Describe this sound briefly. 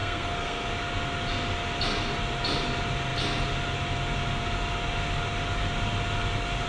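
Simulated binaural auralisation of an industrial hall: steady factory machinery noise with a constant hum and tone, made reverberant by the hall.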